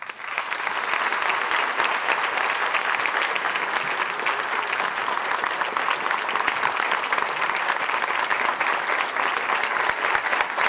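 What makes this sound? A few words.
applause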